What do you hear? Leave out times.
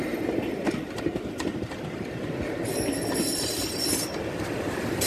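Heritage diesel locomotive approaching, its sound growing louder.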